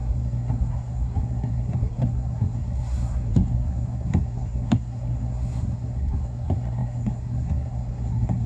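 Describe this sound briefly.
Apple Pencil's plastic tip tapping and stroking on the iPad Pro's glass screen while sketching: many light, irregular ticks over a steady low hum.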